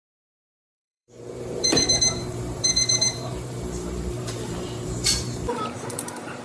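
Electric cooktop's control panel beeping: two short runs of high pips about a second apart, with a click at the first. Under them a steady low electrical hum from the hob heating a pot of water, which stops near the end.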